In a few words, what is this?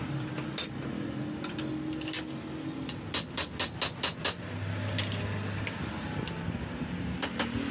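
metal parts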